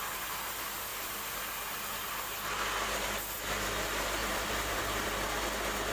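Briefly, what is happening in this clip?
Band sawmill running, its blade cutting lengthwise through a large timber.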